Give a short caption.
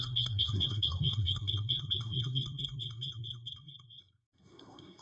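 White-headed munia (emprit kaji) singing in two long bouts of a fast, rapidly repeated trill. Each bout opens with a few short whistled notes.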